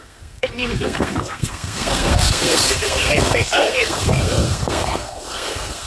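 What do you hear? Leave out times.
Heavy breathing of a hiker climbing steep rocky ground, with rustling and scraping as the camera rubs against clothing.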